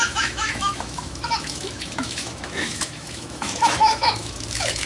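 Laughter in short bursts, with loud bursts about four seconds in, over the hiss of water running from a garden hose.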